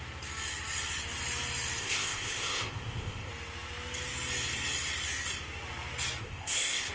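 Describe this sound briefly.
Electric angle grinder grinding welded steel frames, a harsh high grinding that drops away briefly several times as the disc is lifted off the metal.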